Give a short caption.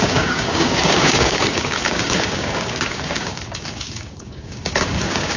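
Crumpled brown kraft paper rustling and crackling as a paper-wrapped plant is lifted out of its shipping box and handled.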